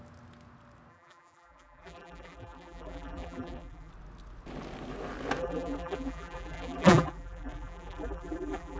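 A car door shuts with a single heavy thunk about six and a half seconds in, the loudest sound. Around it are a low steady hum of a car interior and rustling movement.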